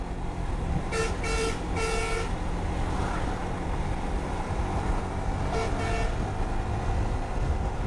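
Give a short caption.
Yamaha sport motorcycle riding at highway speed, its engine and the wind making a steady rumble, while a vehicle horn sounds short toots, several times over, in quick groups of two to four.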